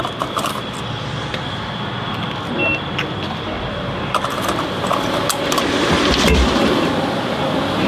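Scattered clicks and light rattles of handling at a car at the gas pump, with a dull thump about six seconds in, over a steady hum and a faint high steady tone.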